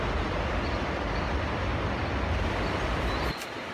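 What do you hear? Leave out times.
Wind rumbling on the microphone over a steady rush of river water from a weir.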